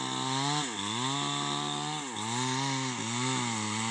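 Small two-stroke chainsaw cutting into the trunk of a large albasia (albizia) tree. The engine note dips and recovers several times as the chain bites into the wood under load.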